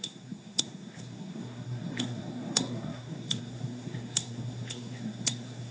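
Computer mouse clicking: about a dozen short, sharp clicks at irregular intervals as moves are played on an on-screen chess board, over a faint steady low hum.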